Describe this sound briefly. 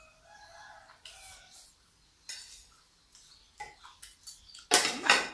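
A rooster crowing, with spoons clinking against plates.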